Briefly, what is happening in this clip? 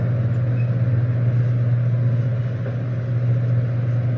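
A steady low mechanical hum that holds level throughout.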